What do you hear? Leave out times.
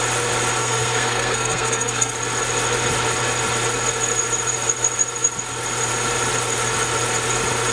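Metal lathe running while a hand-fed parting tool cuts into a spinning bushing: a steady machine hum under the noise of the cut, with a thin high squeal from the tool, strongest early on and just before each pause.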